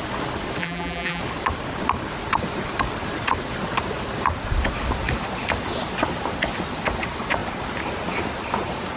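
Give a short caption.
Stone pestle pounding garlic and chilies in a stone mortar.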